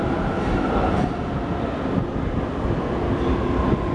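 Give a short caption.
JR 185 series electric multiple unit pulling out of the platform and picking up speed: a loud, steady rumble of wheels and running gear, with whining tones that slide in pitch as it gathers pace.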